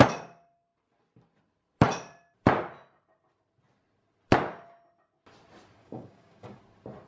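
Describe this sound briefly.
Bread dough slammed down hard onto a wooden table again and again during kneading.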